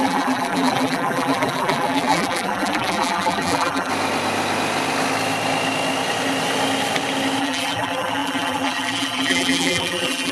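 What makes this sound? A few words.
truck engine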